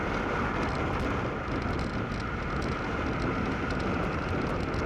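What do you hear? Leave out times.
Steady road, engine and wind noise inside a moving car at highway speed.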